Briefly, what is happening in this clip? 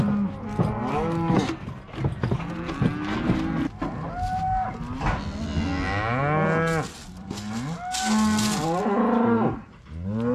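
A pen of beef cows and calves mooing, many calls overlapping and arching up and down in pitch, with a few knocks mixed in.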